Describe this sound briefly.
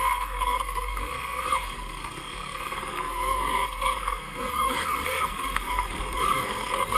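Dirt bike engine heard from on board, revving up and down over and over as the rider accelerates and backs off along the trail.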